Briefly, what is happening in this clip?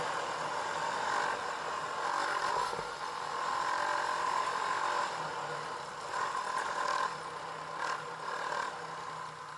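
Dirt bike engine on the move, the throttle opening and easing off again and again, with the bike's rattle over the rough sandy track.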